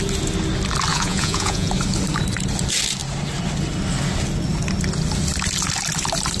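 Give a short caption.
Wet sand-and-cement chunks squeezed and crumbled by hand in a plastic basin of muddy water.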